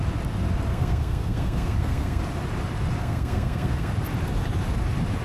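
Wind buffeting the microphone and tyre noise on asphalt from a moving 72 V, 3000 W DIY electric downhill bike: a loud, steady, wavering low rumble with no engine sound.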